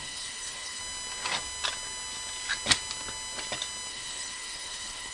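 Scattered small clicks and taps of a screwdriver and the plastic housing of a Davis VantageVUE's wind direction sensor as its two mounting screws are driven back in, with one sharper knock about two and a half seconds in.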